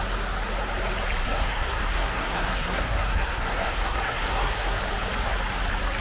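Steady outdoor background noise: an even rushing sound over a low rumble, with no distinct events.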